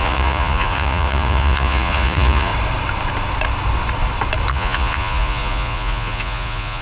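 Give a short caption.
Motorcycle riding on a road.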